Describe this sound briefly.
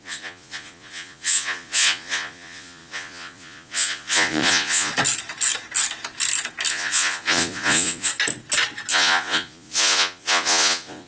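Ratchet wrench clicking in quick runs, with metal clinks, as the exhaust pipe is unbolted from the motorcycle.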